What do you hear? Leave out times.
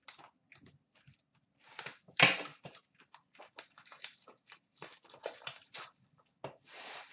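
Hands tearing open a cardboard box of trading cards and ripping open the card packs: a run of short tearing, crinkling and tapping sounds.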